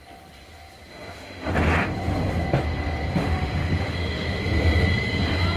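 A Toyama Chihō Railway 9000-series Centram low-floor tram passing close by, growing suddenly loud after about a second and a half. It makes a heavy rumble from its wheels on the rails, a steady high whine and a few sharp clacks.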